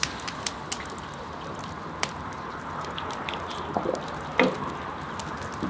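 Pot of thick kharcho soup simmering: a soft steady hiss with scattered small pops and clicks of bubbles bursting.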